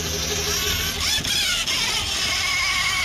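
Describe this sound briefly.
Small electric motors of radio-controlled rock crawlers whining, their pitch rising and falling with the throttle.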